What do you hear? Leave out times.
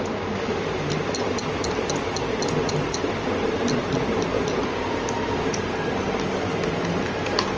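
Egg, oil and sugar mixture being beaten by hand with a spoon in a bowl.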